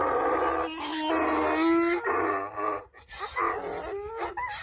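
Donkey braying: a run of loud hee-haws, the drawn-in and pushed-out notes alternating. The calls grow weaker after about three seconds.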